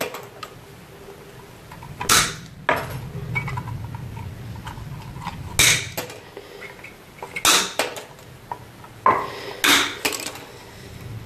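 Wire cutters snipping through the copper cores of electrical cable to shorten them: four sharp snaps a couple of seconds apart, with a few fainter clicks between.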